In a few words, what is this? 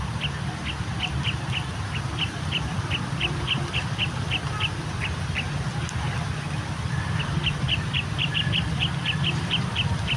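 bird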